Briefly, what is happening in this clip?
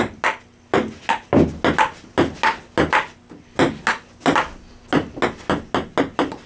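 Table tennis rally.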